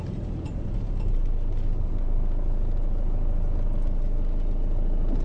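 Car engine and tyre noise heard from inside the cabin of a moving car: a steady low rumble.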